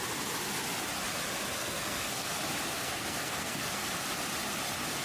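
Steady, even rush of a waterfall cascading over rock.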